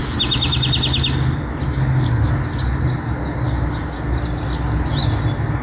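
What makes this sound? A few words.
bird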